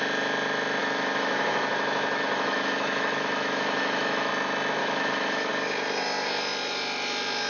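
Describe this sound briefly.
Bench grinder running while a piece of steel saw blade is held against the spinning wheel and ground, a steady motor hum under a rasping grind.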